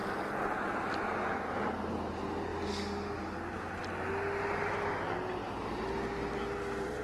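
Cars passing one after another on a highway, their tyre and engine noise swelling and fading as each goes by.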